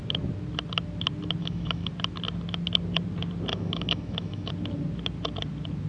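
A steady low machine hum with sharp, irregular clicks several times a second over it.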